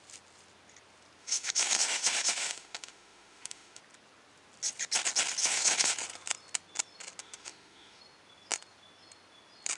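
Ferrocerium rod scraped hard with a striker to throw sparks into a bundle of dry grass tinder. There are two long rasping scrapes, about one and a half and four and a half seconds in, then a few short single scrapes and clicks.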